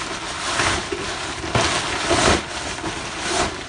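Nylon backpack rain cover rustling and crinkling as it is stuffed into a nylon stuff sack, in several swells.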